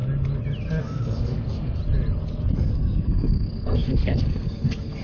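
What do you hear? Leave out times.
Outdoor rumble on a fishing boat's deck with faint, indistinct voices and a few sharp knocks.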